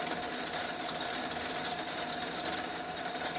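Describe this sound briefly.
Atlas metal lathe running with its spindle turning: a steady mechanical hum of the motor and belt drive with a constant high whine on top.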